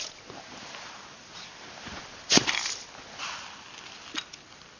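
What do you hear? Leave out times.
Hand ice auger drilling a hole through first ice.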